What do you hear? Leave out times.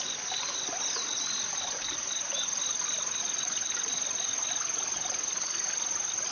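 Outdoor ambience.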